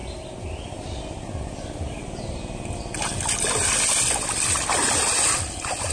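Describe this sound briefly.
Pond water splashing and sloshing as a man slaps and churns the surface with his hands.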